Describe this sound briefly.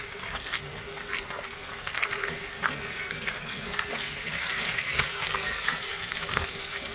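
Wild boar moving in and around a shallow muddy puddle: water sloshing and splashing, with scattered knocks and clicks.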